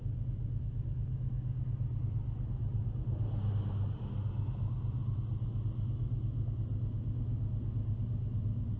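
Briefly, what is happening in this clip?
Steady low rumble of an approaching freight train's diesel locomotives.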